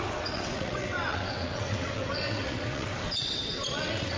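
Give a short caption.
A basketball bouncing on a hardwood gym court, with players' and onlookers' voices echoing around a large hall.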